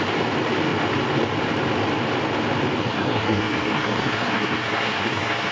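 Kenwood countertop blender running steadily, loud and even, blending chunks of onion, tomato and red pepper with a little water into a thick purée.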